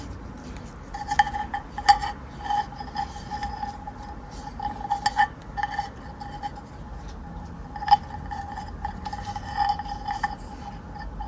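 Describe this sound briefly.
Glass seed beads of a beaded kaleidocycle clicking and rubbing against each other as the piece is folded and rotated by hand, in scattered runs of small clicks, over a faint steady hum.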